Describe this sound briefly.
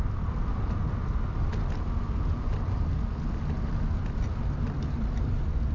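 Riding noise of an early-1970s Peugeot UJ-10 ten-speed bicycle on the move, picked up by a clamp-mounted action camera: a steady rumble of wind and rolling tyres.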